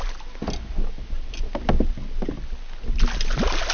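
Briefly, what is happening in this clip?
Water sloshing and splashing around a plastic kayak, with irregular knocks of gear on the hull, as a hooked bass is played to the kayak's side.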